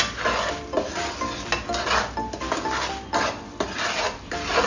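Black plastic spatula scraping and stirring across a nonstick frying pan of bubbling sugar syrup, in repeated strokes.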